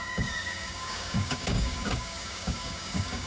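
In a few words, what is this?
hammer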